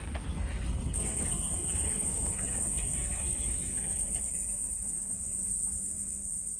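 Small Toyota MPV driving along a dirt track, its engine and tyres giving a low, steady rumble. From about one and a half seconds in, a high, steady insect buzz sits over it.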